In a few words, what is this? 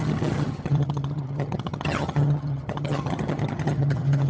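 gunfire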